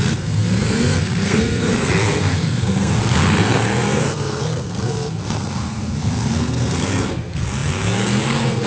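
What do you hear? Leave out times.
Several demolition derby cars' engines revving hard and falling back, overlapping, with a few sharp bangs of cars hitting each other.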